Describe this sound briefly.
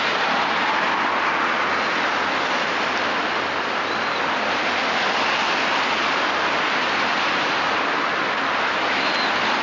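Steady rushing noise of sea waves and wind, with no distinct engine note standing out.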